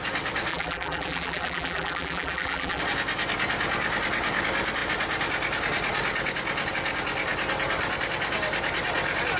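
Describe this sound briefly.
1916 Waterloo steam traction engine running while standing, giving a fast, steady mechanical beat.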